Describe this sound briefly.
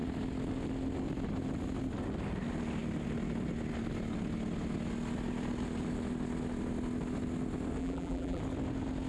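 Racing kart engine heard from on board, running hard at high revs with a steady, slightly wavering note.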